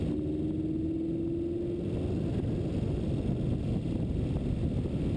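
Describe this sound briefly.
Engine of a vehicle following a cyclist downhill, its pitch shifting up and down as it slows and speeds up through the bends, under a rush of wind on the microphone that grows as the run goes on.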